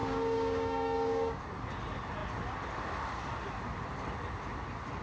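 A train horn sounds one steady blast lasting about a second and a half. After that comes the steady rumble of an ICF coach running at speed, with wheels on rail heard through the open window.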